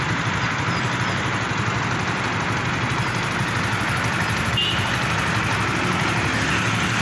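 Motorcycle engine running steadily at road speed under wind and road noise. The noise swells near the end. A brief high chirp comes about halfway through.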